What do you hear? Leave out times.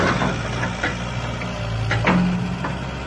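Diesel engine of a Cat tracked hydraulic excavator running steadily as the boom and bucket work, its low hum shifting slightly in pitch.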